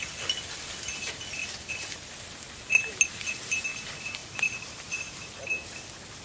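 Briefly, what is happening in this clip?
Small collar bells on the Andalusian podencos tinkling in short, irregular jingles as the dogs move through reeds and grass.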